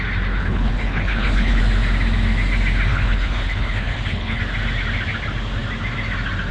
Moeras van Wiels, Luttrebruglaan, Vorst, Belgium - Frog chorus at night
Woodland park with some beautiful and very tall beech trees.